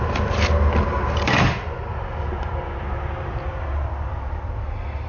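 A cabinet door being opened: a few light clicks and knocks, then a louder clatter about a second in. After that only a steady low rumble.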